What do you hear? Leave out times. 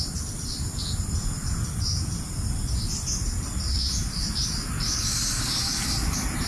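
Crickets chirping in short, irregular repeated pulses over a steady high-pitched insect buzz, with a low rumble underneath.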